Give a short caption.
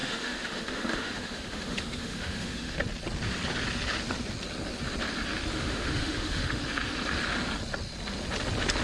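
Mountain bike riding down a dirt flow trail: tyres rolling over dirt and gravel with wind rumbling on the microphone, and scattered sharp clicks and knocks from the bike over the terrain.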